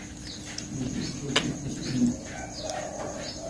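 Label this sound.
animal chirps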